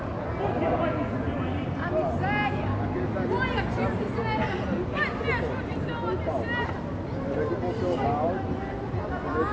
Calçadão de Londrina: Apresentação teatral: Praça Willie Davids - Apresentação teatral: Praça Willie Davids / Theatrical presentation: Willie Davids Square
Panorama sonoro: grupo apresentava uma peça teatral, em um sábado no início da tarde, como parte da programação da ação comercial “Londrina Liquida”. As falas dos atores e as músicas cantadas por eles não tinham auxílio de aparelhos amplificadores e, mesmo assim, destacavam-se dentre os sons do local. Ao entorno do grupo, muitas pessoas, dente elas crianças, acompanhavam a apresentação.
Sound panorama: group performed a theatrical play, on a Saturday in the afternoon, as part of the commercial action program "Londrina Liquida". The speeches of the actors and the songs sung by them did not have the aid of amplifying apparatuses and, nevertheless, they stood out among the sounds of the place. Around the group, many people, including children, followed the presentation.
Londrina - PR, Brazil, July 2017